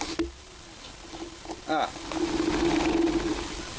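Battery-powered small electric motor and rotor of a homemade cardboard vacuum running briefly with a steady hum, coming up about two seconds in and easing off near the end; the rotor is catching somewhere inside the housing. A sharp click comes near the start.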